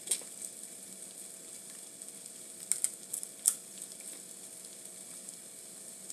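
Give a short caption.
Food sizzling steadily in a hot pan, with scattered short sharp clicks and taps over it.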